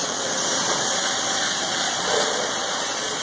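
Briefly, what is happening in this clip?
Plasma torch of a PROFAB Plasma Pro IV CNC plasma table cutting sheet metal, giving a steady, unbroken hiss of the plasma arc and its compressed air.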